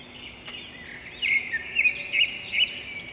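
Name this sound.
bird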